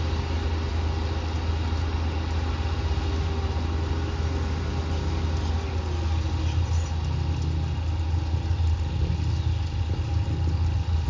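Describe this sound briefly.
Track ballast tamping machine's diesel engine running steadily.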